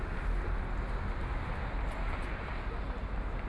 四平路, Shanghai - walking in the Street
walking in the Street, traffic sound, Binaural recording, Zoom H6+ Soundman OKM II
20 November, 10:12